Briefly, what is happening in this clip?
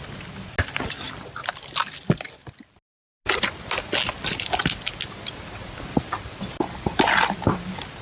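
Sticky slime being kneaded and squished by hand, with irregular wet squelches and little clicking pops as it is pressed and pulled.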